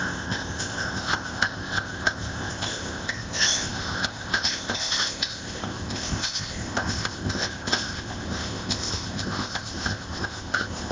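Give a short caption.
Freight train of covered hoppers and tank cars rolling past on the rails: a steady rumble of wheels with frequent sharp metallic clanks and clicks.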